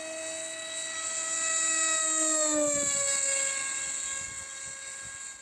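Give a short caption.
iPower iBM2208-8 2600KV brushless motor driving a 6x4 pusher propeller on a depron RC plane in flight: a steady high propeller whine.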